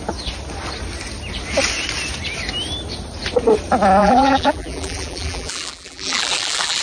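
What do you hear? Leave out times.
Chickens clucking while a rooster and hens peck at fresh greens.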